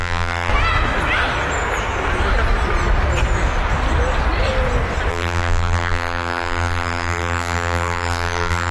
Eversten Holz, Oldenburg - Brunnenlauf, kids marathon
starting...
(Sony PCM D50, Primo EM172)